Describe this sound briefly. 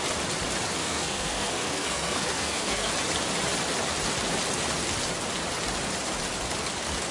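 Steady rain, an even hiss of falling drops with no breaks or changes.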